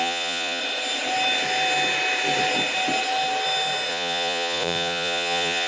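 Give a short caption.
PrettyCare W400 cordless stick vacuum running with its soft-bristle brush roll on, sweeping up dirt and leaf debris from a hard floor. It is a steady, not-that-loud motor noise with a few thin, high whining tones held throughout.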